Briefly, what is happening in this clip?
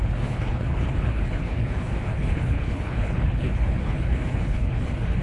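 Cabin noise inside a Taiwan High Speed Rail 700T bullet train cruising at speed: a steady, loud low rumble of wheels on rails and rushing air that holds even throughout.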